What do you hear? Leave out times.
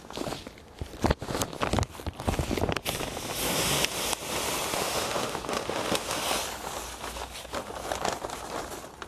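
Crinkling, rustling and tearing of a fertilizer bag as it is opened and handled, with scattered sharp crackles.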